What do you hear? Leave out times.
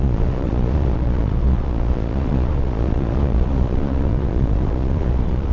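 Steady low rumble of a car driving along a road, with wind buffeting the microphone.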